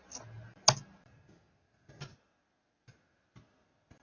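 A few sharp clicks, the loudest about a second in and another a second later, followed by a few faint ticks.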